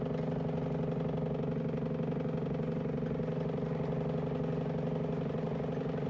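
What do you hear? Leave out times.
Cummins N14 diesel engine of an International truck running steadily under way, heard from inside the cab.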